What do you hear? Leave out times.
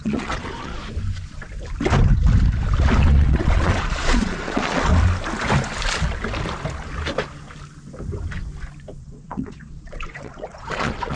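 Wind and water noise with scattered knocks against the boat.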